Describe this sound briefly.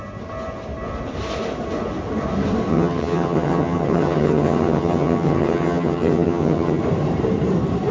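A Keikyu electric train passing close by at the crossing, its wheels clattering over the rail joints with a heavy rumble.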